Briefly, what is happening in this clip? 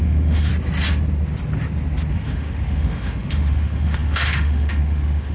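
Short metallic clanks and scrapes as a steel tube handle is worked into the sockets of a steel hand cart frame.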